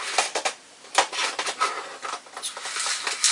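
Light rustling and irregular small clicks of small parts being handled by hand, with one sharper click about a second in.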